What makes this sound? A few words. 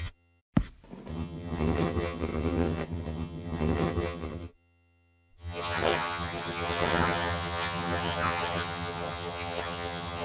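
dental scaler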